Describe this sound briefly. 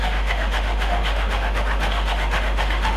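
Metal spoon scraping and pressing blended cucumber pulp through a wire-mesh sieve: a rapid, continuous rasping scrape that stops briefly a few times.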